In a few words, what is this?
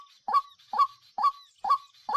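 bird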